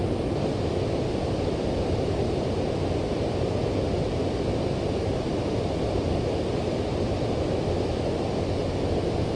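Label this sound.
spillway water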